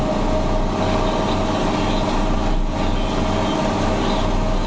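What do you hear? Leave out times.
John Deere tractor's diesel engine running at a steady speed while it drives along a road, heard from on board with a constant engine drone and road rumble.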